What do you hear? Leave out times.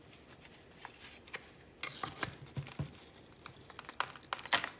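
Gritty potting mix being scooped with a small metal hand trowel and tipped into a pot, in several short rustling scrapes with pauses between.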